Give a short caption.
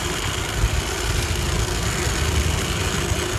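Steady low rumble of wind buffeting the microphone and bicycle tyres rolling on a paved path while riding.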